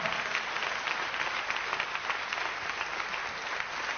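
A large theatre audience applauding: dense, steady clapping from many hands.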